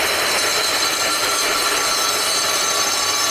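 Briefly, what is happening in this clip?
Large 230 mm angle grinder with a diamond blade starting up with a rising whine and running steadily while it cuts lengthwise through a natural-stone window sill, with a dense gritty hiss from the cut.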